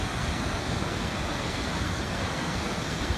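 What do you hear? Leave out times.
Large waterfall: a steady, even rush of heavy water pouring over a rim and crashing into a gorge.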